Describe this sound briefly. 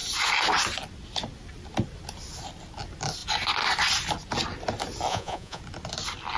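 Glossy pages of a photo book being turned by hand.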